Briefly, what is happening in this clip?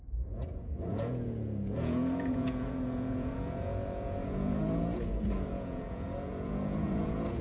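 Alfa Romeo 156's 2.5-litre V6, fitted with 45 mm intake runners and a remap, accelerating hard at full throttle, heard from inside the cabin. The revs climb through the gears.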